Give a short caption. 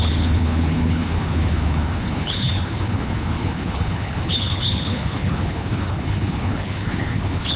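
Birds chirping outdoors.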